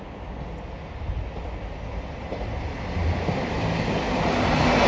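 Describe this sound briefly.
KiHa 283 series diesel express multiple unit passing through a station at speed without stopping.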